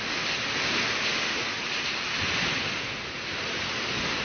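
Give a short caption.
Typhoon wind and heavy driving rain: a loud, steady rushing noise that swells and eases a little with the gusts.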